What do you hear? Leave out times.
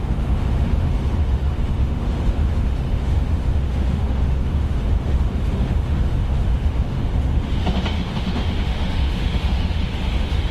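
South African Class 26 'Red Devil' steam locomotive running along the line, heard from a car pacing alongside: a steady rumble with the clack of wheels over the rails.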